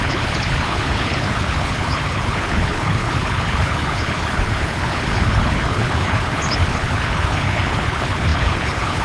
Soundscapes > Nature
Stonechat, Skylar, Linnet, Meadow Pipit togehter @ Fast Castle
On the way down to Fast Castle, 4 species of bird sing and call over the ebb and flow of north sea below. 14/04/2025 Record with Tascam DR-05x